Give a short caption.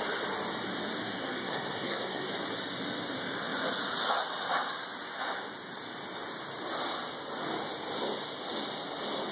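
High-pressure washer wand spraying water into a car's interior: a steady hiss of spray striking the seats, dash and windows.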